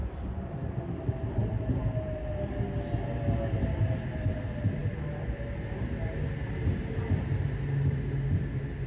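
Sydney Trains H-set (OSCAR) double-deck electric multiple unit running slowly into a platform, with a steady rumble and scattered wheel clicks. A faint whine falls gradually in pitch as the train slows.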